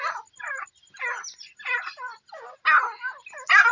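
Grey francolins (teetar) calling: a quick series of about ten short notes, two or three a second, loudest near the end.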